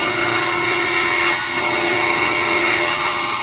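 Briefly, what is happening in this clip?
Corded Wahl electric hair clippers running with a steady buzz while they cut off long sideburn hair.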